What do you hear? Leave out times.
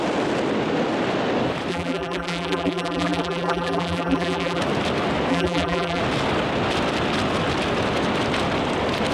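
Wind rushing over the microphone of a hand-held camera during a tandem parachute descent.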